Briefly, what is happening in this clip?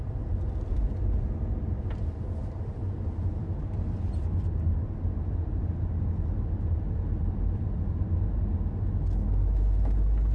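Steady low rumble of a car's engine and tyres on the motorway, with no voices.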